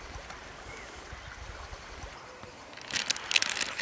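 A low steady rush of flowing river water, then, about three seconds in, a burst of sharp crinkling as a small clear plastic packet is handled in the hand.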